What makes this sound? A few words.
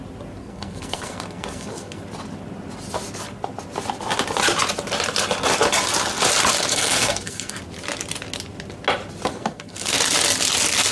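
plastic bag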